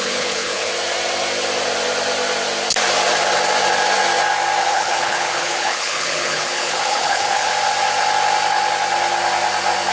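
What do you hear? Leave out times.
Corded jigsaw running steadily as its blade cuts a curved outline through a thick glued-up timber board. Its pitch and loudness shift several times as the cut goes on.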